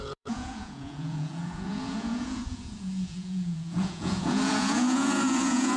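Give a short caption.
Rally cars at full throttle on a stage, coming through one after another. Each engine's note climbs steeply and drops back at every upshift, and the sound swells as a car approaches and fades as it goes.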